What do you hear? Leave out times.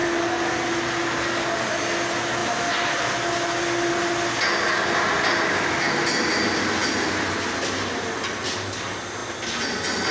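Loud, steady industrial machinery noise with a constant droning hum under a broad hiss.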